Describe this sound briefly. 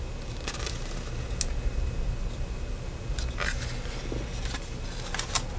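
A handful of faint clicks and taps from a diecast model car's plastic display base being handled and turned in the hands.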